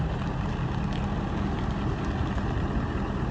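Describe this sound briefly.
Ford F-350 pickup's engine idling steadily, a continuous low hum.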